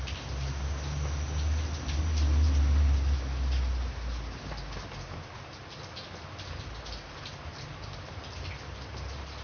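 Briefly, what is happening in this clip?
Steady heavy rainfall, with many individual drops striking sharply throughout.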